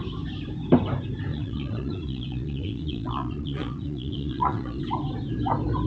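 Birds giving short, repeated calls over a low steady background, with sharp knocks from the wooden cage being handled at the start and again about half a second in.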